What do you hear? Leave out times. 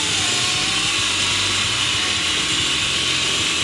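Black+Decker food processor motor running steadily, grinding Oreo cookies into crumbs.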